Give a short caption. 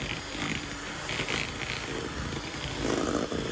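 Sunbeam electric hand mixer running steadily, its beaters mashing boiled potatoes in a stainless steel bowl, with uneven scraping and clatter as they knock the potato and the bowl.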